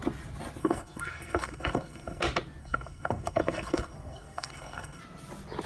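Irregular plastic clicks and knocks as a Toyota Prius's air cleaner box is opened and the air filter element is lifted out. The sharpest knock comes about two seconds in.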